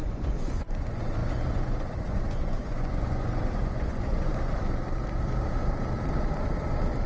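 Motorcycle riding on a wet road: the engine's steady low hum mixed with wind and road noise.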